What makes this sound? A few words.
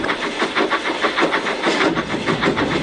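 steam locomotive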